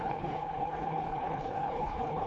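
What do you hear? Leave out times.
MRT Jakarta Ratangga metro train running at speed through a tunnel, heard from inside the carriage.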